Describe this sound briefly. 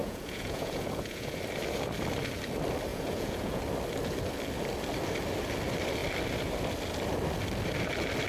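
Mountain bike rolling fast down a rough dirt and stone moorland trail: tyres crunching over gravel and the bike rattling over bumps.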